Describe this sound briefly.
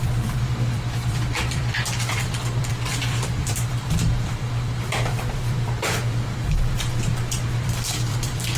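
A trading-card pack's foil wrapper torn open by hand and the cards handled: faint scattered crinkles and clicks.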